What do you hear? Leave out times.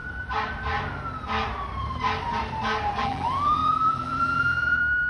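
Fire truck siren wailing in rising and falling sweeps.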